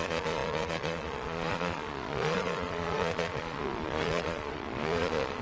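Car engine revving hard during a burnout, the pitch dropping and climbing again several times over steady tyre noise.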